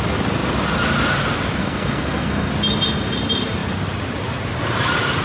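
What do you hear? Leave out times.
Road traffic: motor vehicle engines running with a steady low hum.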